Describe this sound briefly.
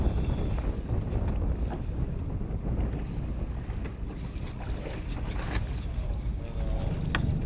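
Low rumble of a small fishing boat at sea, with wind on the microphone. A few sharp knocks sound on board.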